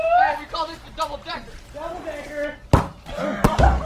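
Voices calling out, followed by two or three sharp knocks close together near the end.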